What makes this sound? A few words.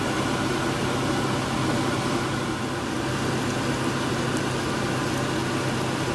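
cooking pot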